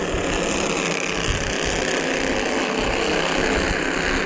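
Bandolero race cars' small Briggs & Stratton engines running hard as a pack of four at racing speed just after a green-flag restart, a steady engine drone.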